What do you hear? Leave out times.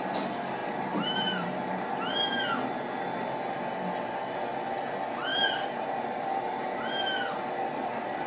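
Ragdoll kitten mewing.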